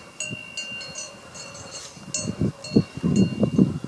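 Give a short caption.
Cowbells on grazing cattle clanking irregularly, several bells ringing at a few different pitches.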